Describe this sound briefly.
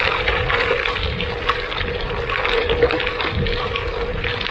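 Gravel bike riding over hard-pack gravel: the tyres crunch over loose stones with small clicks, and there is wind noise on the camera's microphone.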